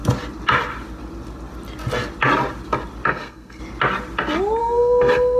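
Knife and hands working a pile of chopped cilantro and red onion on a wooden cutting board: scattered single knocks and taps about a second apart. About four and a half seconds in, a long hummed note comes in, rising at first and then held steady.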